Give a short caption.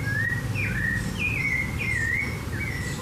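Rufous-bellied thrush singing.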